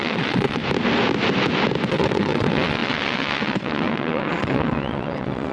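Fireworks crackling: a dense run of rapid cracks with a hissing spray that cuts off suddenly about three seconds in. Quieter crackle follows, with one sharp crack near the end.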